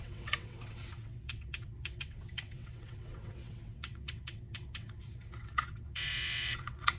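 Light clicks and taps of plastic and metal as an airsoft rifle's lower receiver and stock are handled on a workbench. A short buzz, under a second long, comes about six seconds in. A low steady hum runs underneath.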